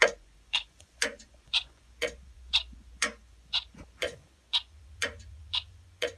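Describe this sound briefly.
Clock ticking.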